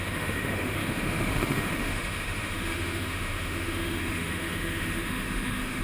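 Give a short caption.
Helicopter running steadily, its engine and rotor noise heard from inside the cabin, with a thin steady high whine over it.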